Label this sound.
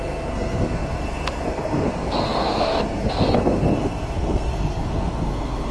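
engine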